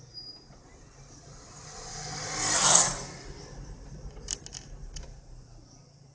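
A vehicle passes close by: its road and engine noise swells to a peak about two and a half seconds in and then fades, over the steady low running of the vehicle carrying the camera. A few sharp clicks come shortly after.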